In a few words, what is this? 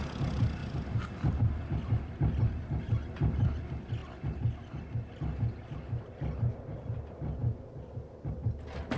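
rhythmic pulse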